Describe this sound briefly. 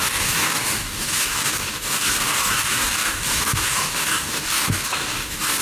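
Plastic bubble wrap rustling and crinkling as it is pulled apart and handled, with a few sharp clicks scattered through.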